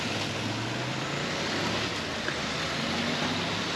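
City street traffic: cars running along the road, a steady noise of engines and tyres with a low engine hum underneath.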